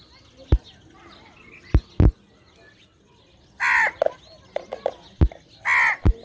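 Two loud, harsh bird calls, about two seconds apart, with several sharp knocks in between.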